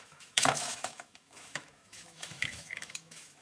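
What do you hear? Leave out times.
Metal tools and small parts clinking and clattering as they are handled.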